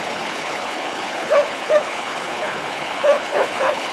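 Dog barking, about six short barks starting one and a half seconds in, over the steady hiss of surf and wind.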